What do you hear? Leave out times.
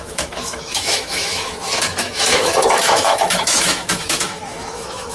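Scattered clicks, taps and light rattles as a drain inspection camera's yellow push cable is handled and pulled past its open hard case.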